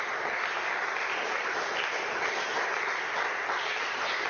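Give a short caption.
Congregation applauding, a steady, even clapping that holds at one level and dies away just as it ends.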